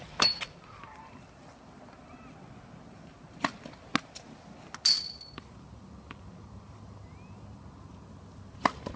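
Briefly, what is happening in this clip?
Tennis balls struck by rackets and bouncing during play.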